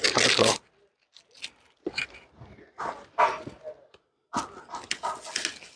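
Packing tape being ripped off a cardboard box in a series of short tearing pulls, the loudest in the first second, with the cardboard flaps scraping and rustling between them.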